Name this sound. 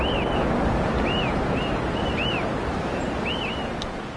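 wind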